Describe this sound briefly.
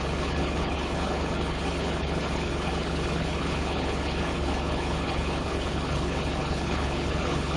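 Miele W1 Classic WDB030 front-loading washing machine in its spin, running up to 1400 rpm.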